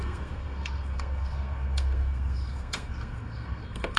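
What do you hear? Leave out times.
Several sharp clicks and taps from small metal hardware being handled at a trolling motor's bow mount.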